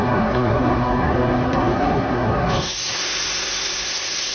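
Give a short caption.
Locomotive engine idling steadily.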